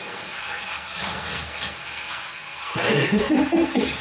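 Handheld shower head spraying water onto a wet cat in a bathtub, rinsing its fur: a steady hiss. About three seconds in, a person's voice starts talking over it, louder than the water.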